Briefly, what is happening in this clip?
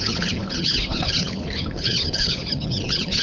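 Water splashing and fizzing along a sit-on-top kayak's hull as it sails downwind across a bay.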